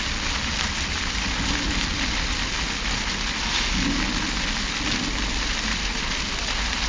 wien x - columbusplatz
wien x: brunnen am columbusplatz
Vienna, Austria, 29 September 2014, 10:41